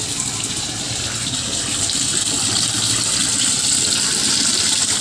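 Water gushing from an outdoor tap into a plastic bucket, filling it, growing a little louder as it goes.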